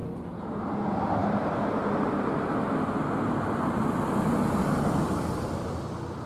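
A vehicle passing by: a rushing noise that swells about a second in, is loudest around four to five seconds, then fades away.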